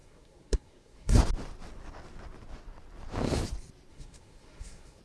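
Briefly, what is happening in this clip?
Handling noise from a phone held close while walking: rustling and scraping against the microphone.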